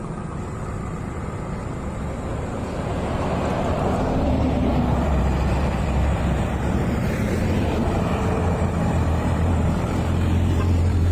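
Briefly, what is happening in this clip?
Highway traffic going past: buses, trucks and smaller vehicles drive by one after another, with a steady low engine drone and tyre noise.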